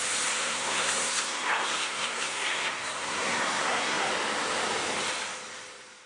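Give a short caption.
Steam cleaner nozzle blasting a continuous jet of steam into a car's front grille and fog-light surround: a loud, steady hiss that swells and eases as the nozzle moves.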